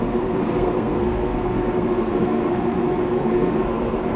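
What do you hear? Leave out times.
Microwave oven running with a 60-watt light bulb inside: a steady hum and fan drone with several held tones that does not change.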